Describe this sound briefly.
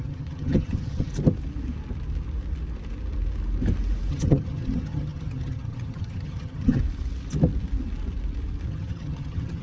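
Car driving in rain, heard inside the cabin: a steady low road and engine rumble, with short sharp taps at irregular intervals.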